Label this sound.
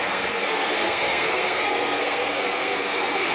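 hair dryer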